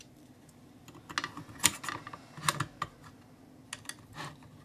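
Scattered light clicks and taps from a small circuit board and its antenna being handled and set on a hard work surface, the loudest a sharp click about two seconds in.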